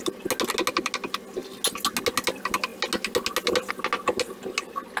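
Hot ghee crackling and popping as raisins fry with cashews in a nonstick pan: a rapid, irregular run of sharp little pops.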